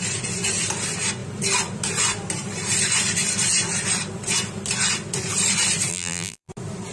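A spatula scrapes and stirs thick, cooked-down milk (khoa paste) around a stainless steel pan in repeated strokes, over a steady low hum. The sound breaks off for an instant about two-thirds of the way through.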